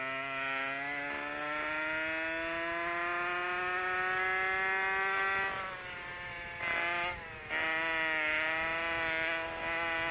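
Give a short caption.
A pair of McCulloch 5.3 cubic-inch two-stroke chainsaw engines driving a vintage racing kart, screaming at high revs. Their pitch climbs in long sweeps under full throttle and drops away several times as the throttle is eased off.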